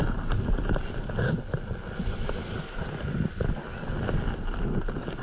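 Small waves washing around a stand-up paddleboard in shallow water, with wind buffeting the microphone. There are a couple of brief knocks, one near the start and one about two seconds later.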